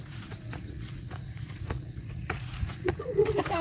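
A garden hose swung as a jump rope, tapping the grass on each turn as a girl skips over it: a regular series of light taps, about two or three a second. Voices come in near the end.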